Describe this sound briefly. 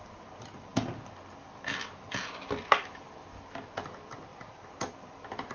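K'nex plastic rods and connectors clicking as they are snapped together and handled on a wooden tabletop.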